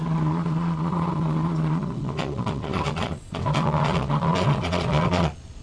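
Axis motors of a small homemade CNC mill driving the table during a test run, running with a steady drone and a few clicks. The drive pauses briefly about three and a half seconds in, runs again and stops near the end. The machine is noisy because it still needs oiling and adjusting.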